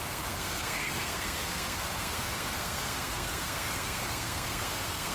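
Steady outdoor night ambience, an even hiss, with one brief faint call about a second in.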